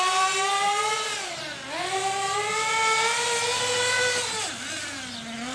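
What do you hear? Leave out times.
HPI Trophy 3.5 nitro buggy's small two-stroke glow engine, geared with a long clutch bell, running hard around an asphalt track.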